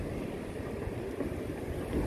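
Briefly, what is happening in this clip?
Wind buffeting the microphone of a bicycle rider moving along a street: a steady low rumble and rush.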